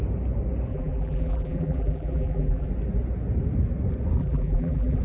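Steady low rumble of outdoor background noise, with a faint steady hum through it.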